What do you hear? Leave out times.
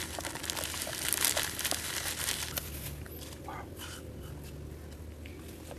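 Thin plastic bag crinkling and rustling as dried chili flakes are shaken out of it into a coconut-shell bowl.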